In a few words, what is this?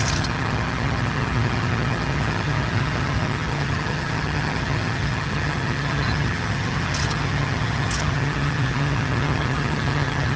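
crane engine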